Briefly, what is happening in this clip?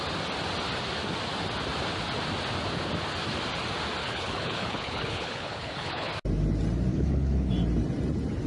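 Steady rushing of a muddy flash-flood torrent.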